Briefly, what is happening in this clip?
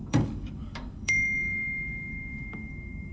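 A soft thump.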